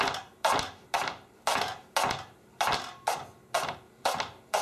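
Chef's knife slicing a leek into rounds on a plastic cutting board, a crisp crunch and tap with each cut, about two cuts a second.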